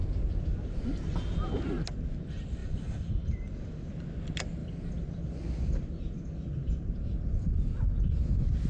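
Wind rumbling and buffeting on the microphone, rising near the end, with two sharp clicks about two seconds and four and a half seconds in.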